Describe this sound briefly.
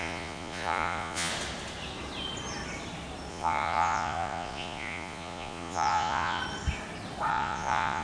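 Several birds calling.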